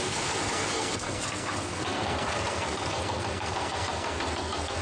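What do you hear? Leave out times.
Diesel engines of demolition excavators running under load while a bucket digs, scrapes and tips concrete rubble.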